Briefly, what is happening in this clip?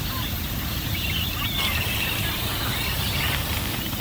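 Several birds calling across a lake: high, repeated chirps and short gliding calls.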